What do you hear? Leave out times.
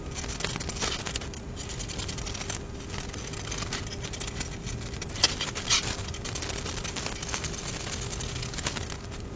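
Scissors cutting through greaseproof paper, with the paper rustling and crinkling as it is moved and rolled; faint, irregular snips and crackles.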